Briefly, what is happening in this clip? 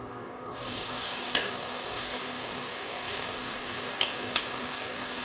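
Beef cubes searing in hot oil and butter in a stainless steel skillet.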